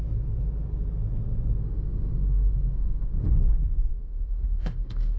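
A 2022 Jeep Grand Cherokee 4xe crawling up a rock obstacle: a steady low rumble, with a few sharp knocks near the end.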